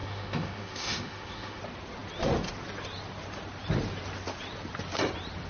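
A steady low hum with a brief hiss about a second in and four sharp knocks or thumps, the loudest nearly two and a half seconds in.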